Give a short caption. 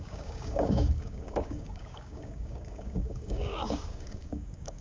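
Sea water sloshing and lapping around a kayak, with a few short, louder splashes from a swimmer in the water beside it.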